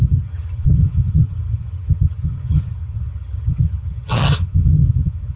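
A person breathing close to the microphone, with low puffs of breath on it and one louder breath about four seconds in. A few faint mouse clicks.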